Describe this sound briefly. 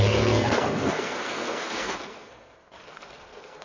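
A vehicle engine revs in two bursts.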